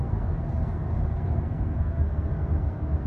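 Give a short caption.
ADL Trident double-decker bus's diesel engine and drivetrain under way, heard from the upper deck.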